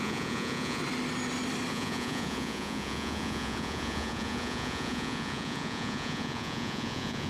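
Gillig Phantom transit bus's diesel engine running under way as the bus pulls off and drives away, a steady engine drone that eases slightly as it gets farther off.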